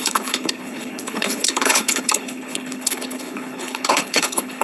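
Metal fork clinking and scraping against a glass bowl while stirring chicken drumsticks through a wet egg marinade and cornflour. The taps are quick and irregular, with a dense flurry about two seconds in and another near the end. A faint steady hum runs underneath.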